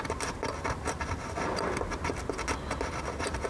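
Metal probe tip scratching and tapping at a surface-mount component on a circuit board crusted with leaked capacitor electrolyte, making a string of small, irregular clicks and scrapes.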